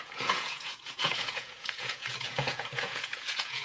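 Tissue paper and a small cardboard box handled and unwrapped by hand: a continuous irregular crinkling and rustling with small clicks.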